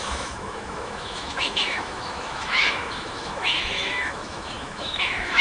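Cat meowing several short times, the loudest meow near the end.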